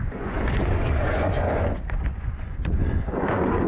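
Wind rumbling on the action camera's microphone, with water sloshing and a few sharp cracks of thin ice broken around a stand-up jet ski.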